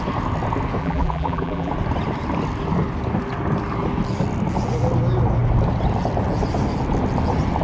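Spinning reel being cranked steadily, its gears whirring, as a hooked jack is reeled in, with wind on the microphone underneath.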